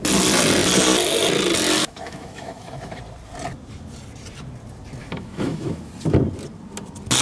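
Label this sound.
power tool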